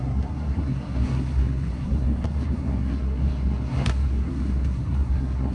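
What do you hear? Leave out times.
Steady hum of a coaching launch's outboard motor running alongside a rowing quad, with wind on the microphone.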